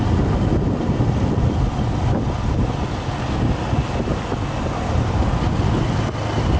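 A moving TVS motorcycle, heard from the pillion seat: steady wind noise on the microphone over the motorcycle's running engine and road noise.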